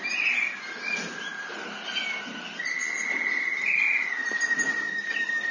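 Canary singing: long, held rolling trills that step between a few pitches, with short chirps over them.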